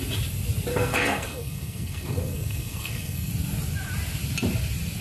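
Mee goreng sizzling in a wok over a charcoal fire while a metal ladle stirs it, with two louder scrapes of the ladle against the wok, about a second in and near the end.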